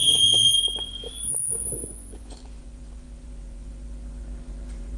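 A loud, steady high-pitched whistle with overtones that stops about one and a half seconds in, followed briefly by a fainter, higher whistle, then a quieter steady electrical hum.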